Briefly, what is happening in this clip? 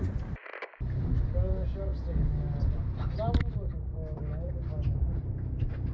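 A boat engine running with a steady low hum, under fabric rubbing on the microphone and distant talk.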